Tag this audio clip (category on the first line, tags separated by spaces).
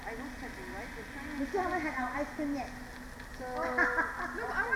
Soundscapes > Nature
data-to-sound modified-soundscape natural-soundscape nature phenological-recording